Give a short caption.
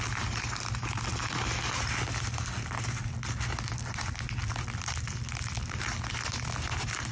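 Kraft paper envelope crinkling and tearing as it is worked open with one hand: many small irregular crackles and rips.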